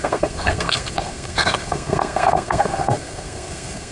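Handling noise from a camera being picked up and repositioned: a run of irregular clicks, taps and rustles, loudest a sharp click a little over a second in, stopping about three seconds in.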